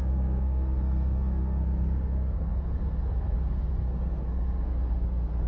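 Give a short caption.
A 1954 Volkswagen Beetle's 36 hp air-cooled flat-four engine running under way.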